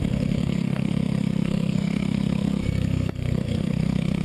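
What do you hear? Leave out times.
Racing kart's engine running steadily at race speed, heard onboard, with its note dipping briefly a few times.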